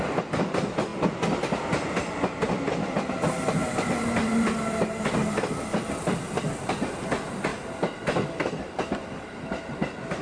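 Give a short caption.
Electric commuter trains passing a railway level crossing, wheels clacking over the rail joints. One train goes by.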